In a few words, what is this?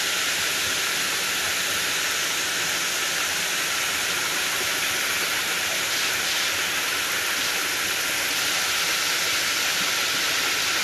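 rain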